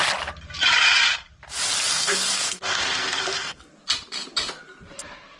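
Handfuls of freshwater snails being washed in a basin of water: shells clattering together with sloshing, in several bursts of rattling. Near the end come a few short soft clicks as cooked snails are sucked from their shells.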